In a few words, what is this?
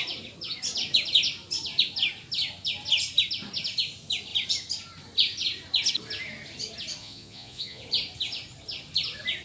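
animal chirping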